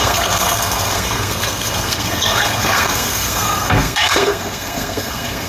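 Fish curry cooking steadily in a large metal pot as a long metal spoon stirs it, with small scraping clinks throughout. About four seconds in, the spoon strikes the pot in a sharp clatter.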